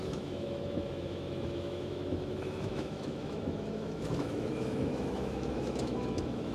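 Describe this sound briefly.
Motorhome engine running at low speed with road noise, heard from inside the cab, its note drifting up and down slightly as it drives slowly. Rain is falling on the windscreen.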